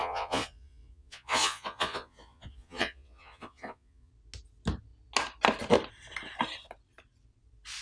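Cardboard packaging being handled: a quick, irregular run of taps, knocks and scrapes as a small black accessory box is lifted out of its tray, with a longer sliding rub of cardboard near the end.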